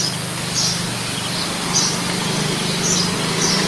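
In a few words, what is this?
bird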